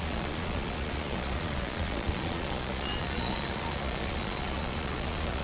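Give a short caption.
Steady loud rushing noise of a glass factory's gas-fired furnaces and glory holes running.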